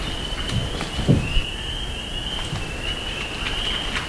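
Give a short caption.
Boot footsteps on leaf litter and forest ground.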